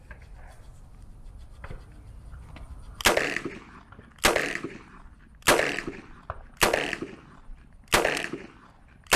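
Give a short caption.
Smith & Wesson Model 10 .38 Special revolver fired single shots in two strings of six, each a full cylinder.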